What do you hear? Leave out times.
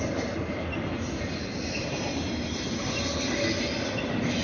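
BNSF double-stack intermodal freight cars rolling steadily past, their wheels running on the rails, with a thin wheel squeal that comes and goes.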